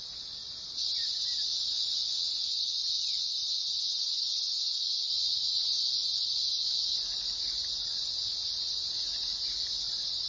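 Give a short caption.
A few brief splashes of hands in shallow muddy water.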